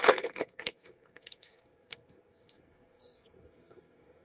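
Foil wrapper of a trading-card pack being torn open and crinkled in the hands, a loud burst of rustling in the first second, followed by a few soft clicks and rustles as the cards are handled.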